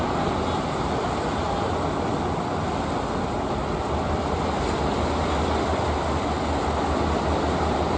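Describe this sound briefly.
A wooden fishing boat's engine running steadily as the boat comes in through the surf, mixed with the wash of waves.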